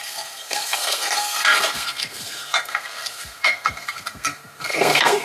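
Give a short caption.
Gloved hands handling air-suspension compressors and their air lines: irregular small clicks, clinks and scraping, with rustling between them.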